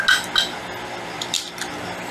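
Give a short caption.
Scattered hard plastic clicks and knocks as a Hitachi 12V cordless drill and its battery shell are handled and fitted together.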